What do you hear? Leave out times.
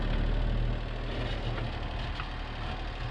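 International 234 compact tractor's three-cylinder diesel engine running steadily while its front loader bucket moves and spreads fill dirt.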